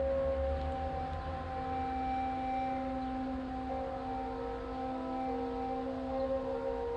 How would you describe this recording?
At the temporary sound park exhibition with installation works of students as part of the Fortress Hill project. Here the sound of a work realized by Ana Maria Huluban and the silent chamber group, coming out of one the concrete tubes that are settled all over the hill park area. Soundmap Fortress Hill//: Cetatuia - topographic field recordings, sound art installations and social ambiences